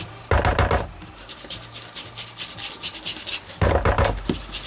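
Ink blending tool's foam pad rubbed and dabbed against the edge of a paper tag: two short bursts of quick scratchy strokes, one near the start and one about four seconds in, with faint rubbing between.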